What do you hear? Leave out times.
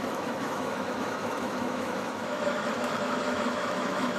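Milling machine cutting a slot in a steel-bar block with a helical end mill under flood coolant: a steady machining noise with a constant hum, unchanging throughout.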